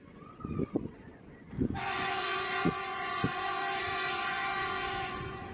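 WAG-7 electric locomotive's horn sounding one long, steady chord for about three and a half seconds, starting about one and a half seconds in. Irregular low thumps come before and after it.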